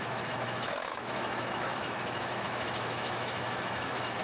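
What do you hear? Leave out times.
Geminis GE 1200-5-3G heavy-duty engine lathe running under its 50 HP main drive: a steady hum and whirr of motor and gearing that holds at one speed.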